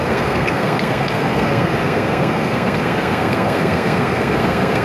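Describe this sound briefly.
Steady rushing of a fast, rocky river's rapids, with a few faint clicks over it.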